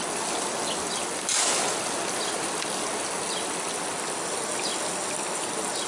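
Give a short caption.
Water gushing steadily out of a pump's discharge hose and splashing down a submarine's riveted steel hull as a flooded ballast tank is pumped out.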